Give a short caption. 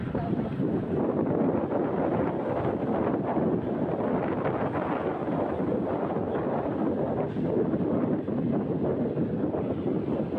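Wind buffeting the microphone of a moving motorcycle, a steady rushing with frequent gusts, over the motorcycle's engine and road noise.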